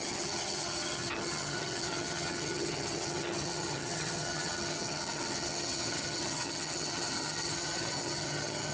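Steady machinery noise in a ship's auxiliary engine room, with freshwater generators, sewage plant and refrigeration compressors running and a high steady whine over the din. A few sharp clicks or knocks come about one and a half and three and a half seconds in.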